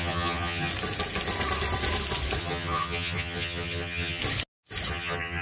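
Steady rush of running water. The sound cuts out for a moment about four and a half seconds in.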